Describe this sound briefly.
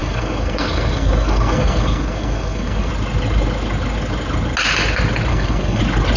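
Sharp cracks of a hard jai alai ball (pelota) striking the fronton wall and court during a rally, about a dozen irregularly spaced impacts.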